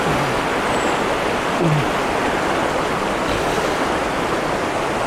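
A shallow river rushing and swirling around the bare feet and shins of a person wading across it, a steady, even rush of water.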